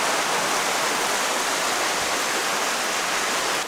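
Steady rushing noise, even and unbroken throughout, that drops away just before the end.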